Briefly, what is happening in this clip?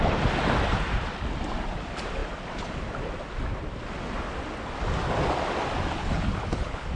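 Black Sea surf washing onto the beach, rising and falling.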